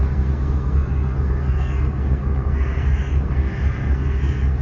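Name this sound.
crow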